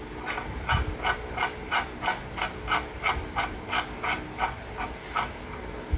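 Bicycle headset locknut being screwed down by hand on the head tube, making a regular tick about three times a second as it turns, then stopping.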